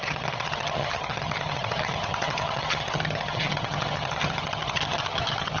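Batteria alla bolognese ground fireworks: a chain of firecrackers going off in rapid succession, about ten sharp bangs a second, starting abruptly and continuing without a break like machine-gun fire.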